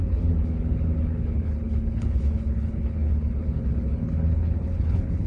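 VW T3 Syncro van driving slowly over beach sand, heard from inside the cab: the engine runs at a steady hum over a heavy low rumble. A few short knocks and rattles come through, the sharpest near the end.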